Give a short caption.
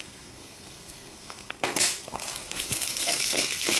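Paper pull-tab strips being torn off a MacBook Pro box and the packaging handled. Two long stretches of tearing and crinkling, each with a sharp snap, are split by a quieter pause.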